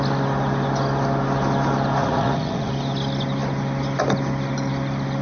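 A steady mechanical hum throughout, with faint peeping from a mass of young chicks and one sharp click a little over four seconds in.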